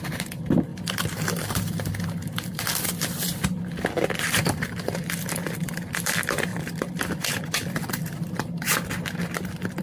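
Plastic shrink-wrap on a trading-card hobby box being slit with a pocketknife and torn off with crinkling and tearing, then the cardboard lid opened and foil card packs handled, giving irregular clicks and rustles.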